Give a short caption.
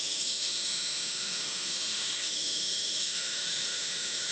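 Belt grinder running with a mild steel forging die pressed against its abrasive belt, grinding down fresh weld beads: a steady grinding hiss over the motor's constant hum.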